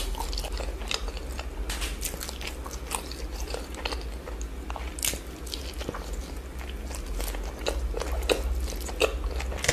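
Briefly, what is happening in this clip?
Close-miked eating sounds: biting and chewing a chutney-dipped chicken momo, with irregular wet mouth clicks and smacks. A low steady hum runs underneath.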